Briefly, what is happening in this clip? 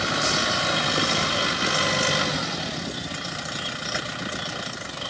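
Kubota M6040SU tractor's diesel engine running steadily as it pulls a disc plough through the field.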